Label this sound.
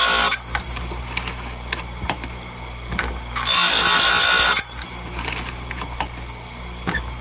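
chain grinder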